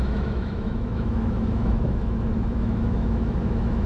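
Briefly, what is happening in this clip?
Steady in-cab drone of a 2000 Ford F350's 7.3L Power Stroke V8 turbo diesel cruising at highway speed, mixed with tyre and road noise.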